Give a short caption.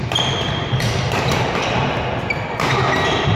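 Badminton rally.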